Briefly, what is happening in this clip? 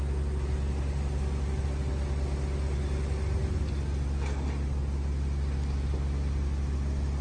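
Heavy diesel construction machinery idling steadily, a deep even engine hum.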